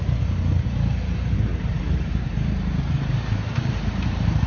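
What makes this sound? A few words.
motor scooter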